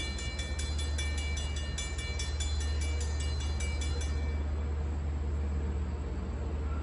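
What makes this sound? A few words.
crossing bell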